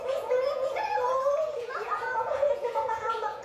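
Dialogue from a television drama, a high-pitched voice speaking without pause, with a rising and falling wail near the end.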